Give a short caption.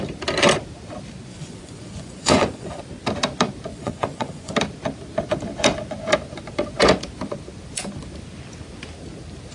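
Plastic Lego Technic parts clicking and knocking as they are handled and pressed together: a scatter of small, sharp clicks.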